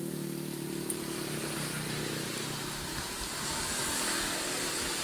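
Suzuki Smash single-cylinder four-stroke motorcycle engine running on a test after its cam chain was tightened, breathing through a makeshift scooter exhaust welded to fit. Its note is steady for about three seconds, then turns uneven.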